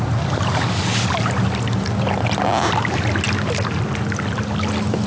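Light water drips and small splashes around a kayak, with scattered small clicks and knocks.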